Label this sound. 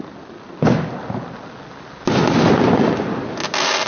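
fireworks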